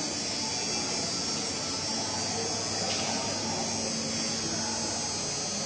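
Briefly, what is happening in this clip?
Steady background hum and hiss of a large indoor hall, with a low electrical-sounding hum and no distinct event.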